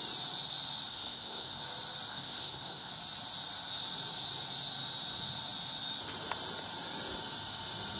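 Dense evening insect chorus, crickets and the like, a steady high-pitched shrill. One insect chirps about twice a second over it until it stops about six seconds in.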